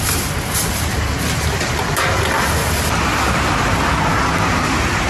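Steady low rumble of road traffic, with a few sharp clicks and rustles of plastic bags being handled, the strongest about two seconds in.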